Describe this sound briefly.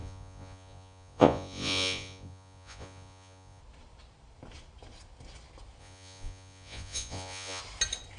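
Metal clicks, light clunks and short scrapes of a parking brake cable and its bracket hardware being handled and fitted under a car.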